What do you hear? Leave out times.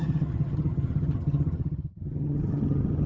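Pickup truck engine running hard under load as it climbs a sand dune, a dense steady drone.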